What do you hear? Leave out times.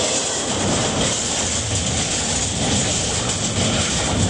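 Freight train's double-stack container well cars rolling past close by: a steady, loud rumble and rush of steel wheels on the rails.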